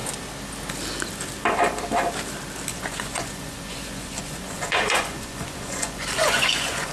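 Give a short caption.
Soft rustling and light clicks of flower stems and sprigs being handled and pushed into a floral arrangement.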